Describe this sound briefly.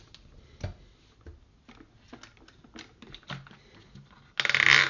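Light clicks and taps from hands handling a small bottle and a circuit board on a silicone work mat.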